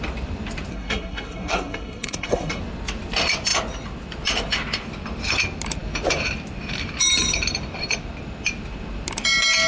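Hand tools clicking and knocking on metal while an igniter plug is unscrewed from a jet engine's diffuser case, with brief ringing metallic clinks about seven seconds in and again near the end. A steady low hum sits underneath.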